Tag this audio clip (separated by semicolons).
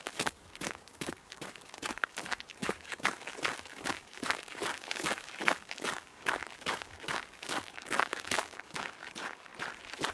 aussen; concrete; crispy; crunchy; dirt; draussen; dreckiger; exterior; fast; field-recording; foot; footstep; footsteps; gehen; laufen; path; run; running; schnell; schritte; slow; steiniger; step; steps; stone; walk; walking; way; weg